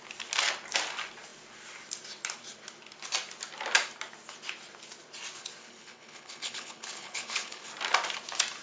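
Glossy magazine pages being handled and turned, paper rustling and flapping in short irregular strokes, with a sharper page flick about four seconds in and a run of rustles near the end.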